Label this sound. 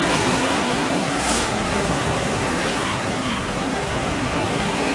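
ocean surf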